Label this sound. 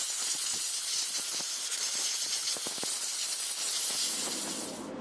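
compressed air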